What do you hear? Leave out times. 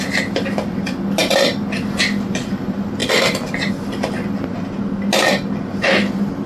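Scattered light clicks and knocks of small hard parts being handled: the circuit board pressed down onto its screw guide rods on the plywood back plate and its cable being fitted, about a dozen irregular taps.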